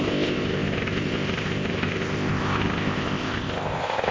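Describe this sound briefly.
Large helicopter running close by, with a steady rotor and turbine drone.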